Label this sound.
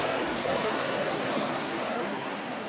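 ocean waves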